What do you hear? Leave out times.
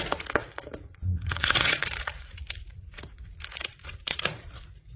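Hands squeezing and folding glossy clear slime, with small sticky pops and clicks.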